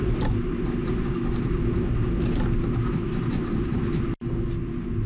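A coin scraping the coating off a scratch-off lottery ticket in a couple of short strokes, over a steady low hum. The sound drops out for an instant near the end.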